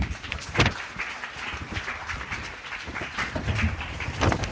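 Audience applauding: many hands clapping together, ending a lecture.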